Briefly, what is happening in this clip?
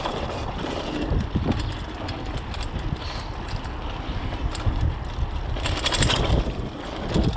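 Mountain bike ridden down a dirt forest singletrack, heard from on the bike: tyres rolling over dirt and leaf litter.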